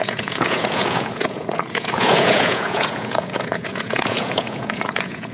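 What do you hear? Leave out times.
Hands crumbling and squeezing lumps of dry white dirt in a basin of water: a dense run of fine crackling as the dry lumps break up and soak, turning to wet squishing as they become paste.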